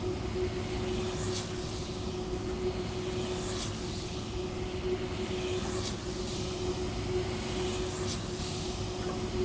Hautevesnes, France - Wind turbine
The wind turbines are often near the motorways. It's not easy to record. Here in the Aisne area fields, it was a very good place to listen to the wind, as it's noiseless. So, here is a wind turbine during a quiet sunday morning.